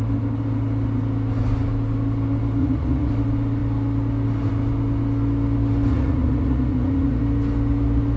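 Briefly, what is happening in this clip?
Diesel railcar engine idling, heard from inside the driver's cab.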